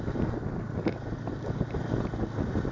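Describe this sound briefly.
Snowmobile engine and track running steadily while riding over packed snow, with wind buffeting the microphone.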